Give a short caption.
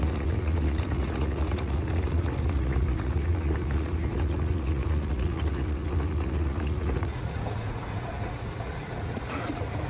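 Pork mesentery boiling on low heat in a pan as its fat renders out, the liquid bubbling steadily.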